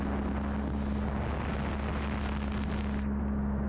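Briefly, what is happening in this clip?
Motorcycle engine running at a steady cruise under loud wind noise on the microphone, with tyre hiss from the wet road. The engine note holds nearly level, drifting slightly in pitch.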